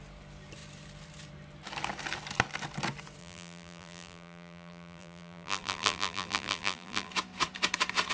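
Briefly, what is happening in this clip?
Crinkling of a plastic pouch of dried seasoned seaweed flakes as it is handled and shaken out.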